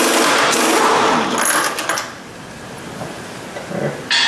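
Pneumatic impact wrench hammering on a tight 30 mm front axle hub nut, stopping about two seconds in. A single sharp metallic clink near the end.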